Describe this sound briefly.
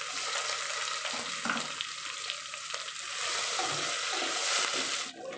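Sliced onions sizzling loudly in hot oil with cumin seeds as they are tipped into the pot and stirred with a spatula.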